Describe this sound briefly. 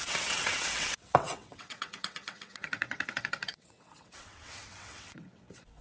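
Food grated on a flat rasp grater into a metal bowl.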